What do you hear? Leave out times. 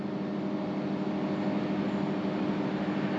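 A train approaching and passing.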